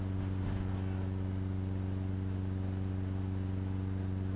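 Steady low hum made of several even tones, with a faint high-pitched whine above it, unchanging throughout.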